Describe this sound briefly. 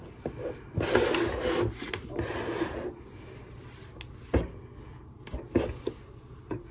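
A disinfecting wipe rubbed over the glossy body of an antique-style rotary phone.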